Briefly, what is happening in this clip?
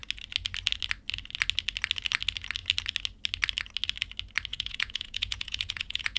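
Continuous typing on a Mekanisk Klippe T mechanical keyboard with lubed NK Launch Cream linear switches, gummy o-ring mounted on a full aluminium plate, with GMK keycaps.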